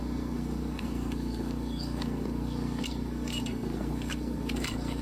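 Small petrol generator running with a steady hum. About three seconds in come a handful of sharp metal clicks from a ratchet ring spanner undoing the carburettor float-bowl bolt.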